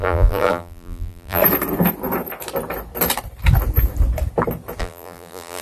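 A chained dog moving about and sniffing on a wooden deck: its metal chain clinks and scrapes on the boards in irregular short clicks and rattles.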